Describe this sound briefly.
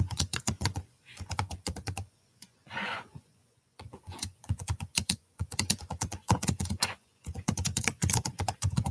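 Typing on a computer keyboard.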